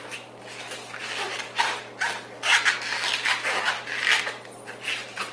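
Latex twisting balloons rubbing and squeaking against each other and the hands as they are bent and twisted into shape, in short irregular scrapes.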